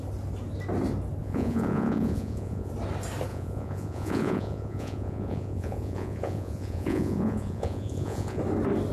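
Chess pieces set down on a wooden board and the chess clock pressed during a rapid game: a few short knocks, the sharpest about halfway through, over a steady low hum.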